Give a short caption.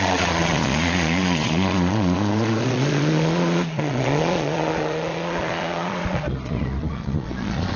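Rally cars at full throttle on a special stage, several passes cut one after another.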